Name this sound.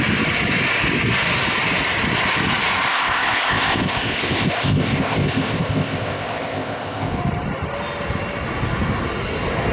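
jet airliner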